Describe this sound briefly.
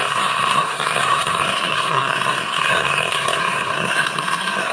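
Homemade mini cutting machine, a salvaged DC motor spinning a small cutter bit, running steadily while it cuts through aluminium plate: a constant motor whine with a grinding, chattering cut.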